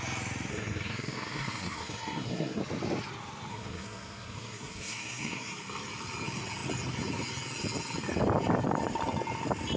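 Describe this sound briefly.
Roadside street traffic: motorcycles and motorcycle tricycles passing one after another.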